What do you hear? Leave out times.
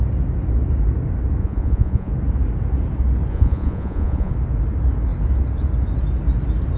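Steady low outdoor rumble of a riverside park walk.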